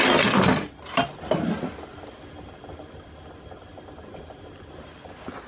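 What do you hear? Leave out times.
LG direct-drive washing machine rotor spinning freely on newly fitted shaft bearings, a low steady whir.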